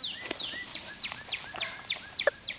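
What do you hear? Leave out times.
Rubber chicken toys squeaking over and over as a tiny chihuahua bites and squeezes them.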